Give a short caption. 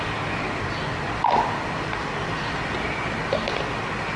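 Scattered clicks, taps and knocks of a plastic formula-tin lid and a milk bottle being handled on a wooden table.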